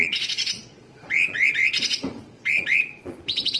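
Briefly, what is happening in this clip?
Caged blue-winged leafbird (cucak cungkok) singing.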